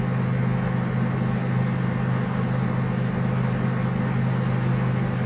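Steady low mechanical hum over a faint even hiss: background room noise.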